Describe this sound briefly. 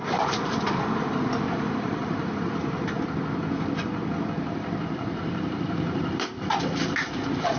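A hand-forged knife blade chopping down onto a wooden stump.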